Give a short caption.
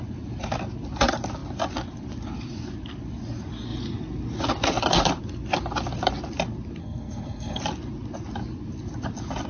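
Plastic shrink-wrap on a DVD case being handled and picked at with the fingers: scattered crinkles, scratches and small clicks.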